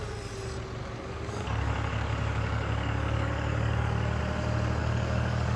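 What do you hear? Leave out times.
A John Deere utility tractor's diesel engine running as it lifts and carries a load of lumber on its front loader.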